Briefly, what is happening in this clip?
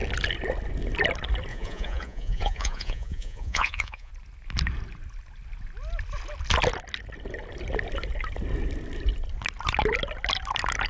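Underwater sound heard through a speargun-mounted camera: a muffled wash of moving water and gurgling.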